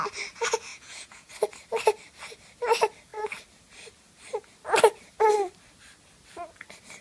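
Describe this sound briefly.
A five-month-old baby vocalizing.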